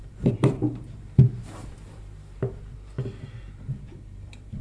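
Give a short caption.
Two screwdrivers prying and scraping at a grease-packed washing-machine bearing housing stuck in the plastic tub, making irregular sharp clicks and knocks of metal on plastic. The housing is being levered back out because it went in wrong and resists.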